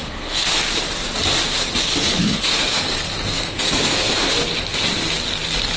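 Paper sheets and plastic packaging rustling and crinkling as they are handled over a cardboard box, in uneven crackly bursts.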